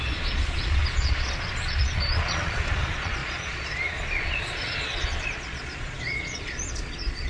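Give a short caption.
Small birds singing and chirping, many short quick notes, over a low steady rumble.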